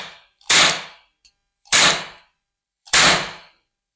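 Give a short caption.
Miniature metal toy revolver firing plastic ring caps: seven sharp bangs, each with a short ringing tail.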